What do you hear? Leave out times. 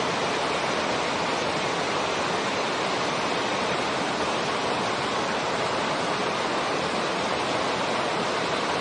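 Steady rushing of running water, even and unchanging throughout, with no calls or other distinct sounds standing out.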